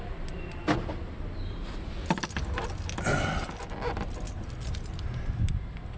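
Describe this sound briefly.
Clicks and jangling rattles from a car door and its fittings being worked by hand, in several bursts.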